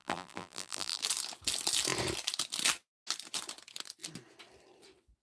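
Trading-card booster pack wrappers crinkling as a pack is torn open and handled. There is dense crackling for about three seconds, then lighter rustles that die away near the end.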